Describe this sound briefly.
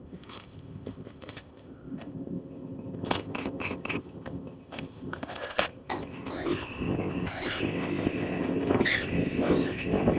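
HoBao EPX electric RC car's motor and drivetrain whining as it is driven at speed.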